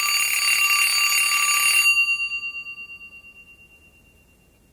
An old telephone ringing. Recorded by our tech crew with a 1970's era phone for a theatrical play at our school.